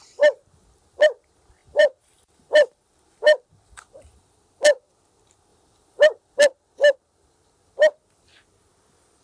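A dog barking at a person: about ten short barks spaced roughly a second apart, with a quicker run of three later on.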